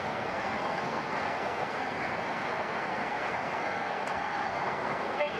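Steady running noise heard inside a moving E7 series Shinkansen car: an even, unbroken rumble and hiss.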